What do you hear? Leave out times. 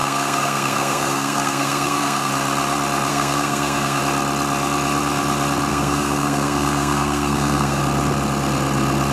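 Ferrari 360 Challenge Stradale's 3.6-litre V8 idling through its exhaust.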